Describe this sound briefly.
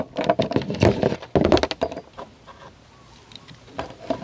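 Handling clicks and rattles as multimeter test leads are clipped onto a furnace high limit switch.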